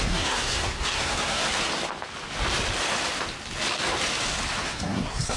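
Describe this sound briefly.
Outdoor ambience of wind gusting on the microphone, with rumbling swells that rise and fall and faint indistinct voices in the background.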